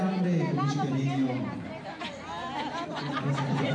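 Several people talking at once, voices chattering over one another, with no clear words.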